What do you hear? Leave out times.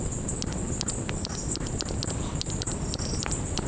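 Small campfire of dry twigs and brush crackling, with scattered sharp pops at irregular intervals, over a steady high-pitched drone of insects.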